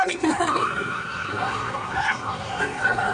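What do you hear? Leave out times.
People talking over the babble of a crowd.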